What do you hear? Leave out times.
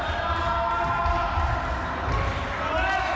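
Indoor volleyball rally: players shouting and calling to each other, with repeated hits and bounces of the ball, echoing in a large sports hall.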